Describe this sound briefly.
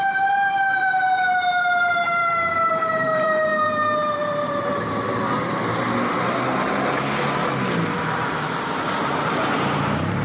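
Federal Q2B mechanical siren on a fire engine: its pitch rises a little.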